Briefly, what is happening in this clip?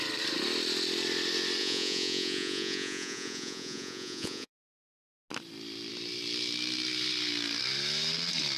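Yamaha TT-R dirt bike's single-cylinder four-stroke engine revving up and falling back again and again as it is ridden around a dirt track.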